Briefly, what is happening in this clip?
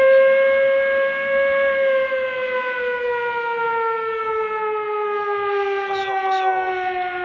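Warning siren wailing loudly.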